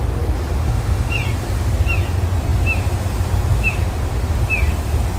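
Red-bellied woodpecker calling: five short, slightly falling notes, a little under a second apart, over a steady low rumble.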